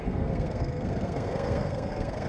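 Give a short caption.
A 9 hp rental go-kart's engine heard onboard, running loud as the kart pulls away and drives the track. Its pitch climbs in one long sweep as it gathers speed.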